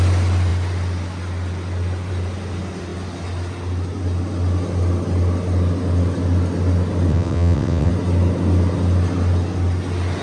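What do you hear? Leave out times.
Cummins 6CT8.3-G2 six-cylinder turbocharged diesel engine of a 125 kW generator set running steadily at its governed 1800 rpm with a deep, even drone. It grows louder and softer as the microphone moves around the open enclosure.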